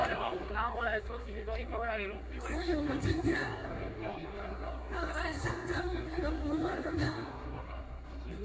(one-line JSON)
{"title": "Linsen S. Rd., Taipei City - Protest Speech", "date": "2013-10-10 10:48:00", "description": "Processions and meetings, Binaural recordings, Sony PCM D50 + Soundman OKM II", "latitude": "25.04", "longitude": "121.52", "altitude": "12", "timezone": "Asia/Taipei"}